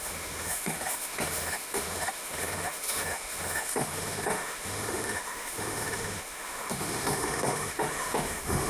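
Dog growling low, with about eight short, sharp sounds through it; the loudest two come around four seconds in.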